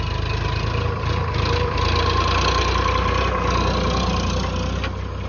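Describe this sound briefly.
Sonalika DI 42 RX tractor's diesel engine running while it hauls a loaded soil trolley.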